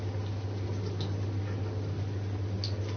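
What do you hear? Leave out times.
Bonda batter deep-frying in a kadai of hot oil: a steady sizzle and bubbling.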